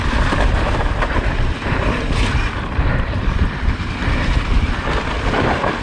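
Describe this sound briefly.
Mountain bike descending fast on a dirt trail covered in dry leaves: the tyres rolling, with frequent knocks and rattles from the bike, under heavy wind noise on the microphone.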